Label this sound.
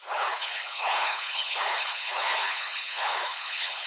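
model train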